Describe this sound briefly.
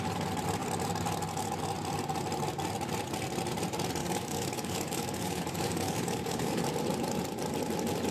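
Dragster engine idling with a steady drone.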